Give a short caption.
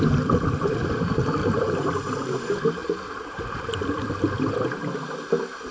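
Scuba exhalation bubbles bubbling and gurgling from a regulator exhaust, heard underwater: long bursts of bubbles with short lulls between breaths.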